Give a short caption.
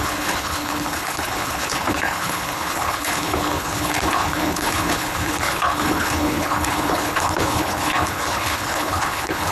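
Light rain: faint, scattered raindrops ticking irregularly on surfaces over a soft hiss.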